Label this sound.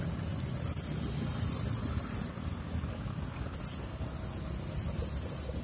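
insect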